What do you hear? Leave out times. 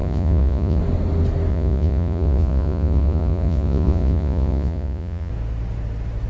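Steady low rumble of tyres and engine heard inside a car's cabin at expressway speed.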